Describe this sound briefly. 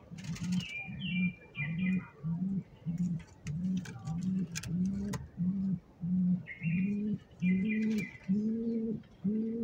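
Domestic pigeons calling.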